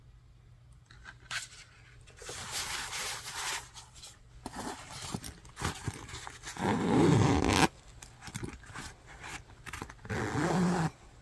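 Close handling sounds of a cardboard makeup palette and a fabric cosmetic pouch: rustling and scraping in bursts, with a zipper being pulled along the pouch. The loudest burst comes about seven seconds in, and a dense zipper-like burst comes near the end.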